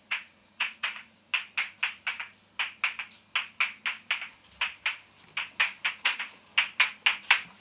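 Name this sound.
vinyl record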